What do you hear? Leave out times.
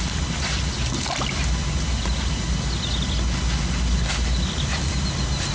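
Wind rumbling on the microphone, with scattered light clicks and knocks from fishing rods and reels being handled on a rod rack.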